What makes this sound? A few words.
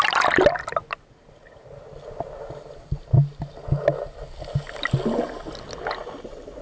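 underwater splash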